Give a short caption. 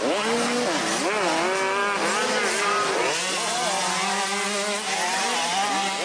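Several motocross bikes' engines revving as they ride a dirt track, the pitch of the overlapping engines repeatedly rising and falling.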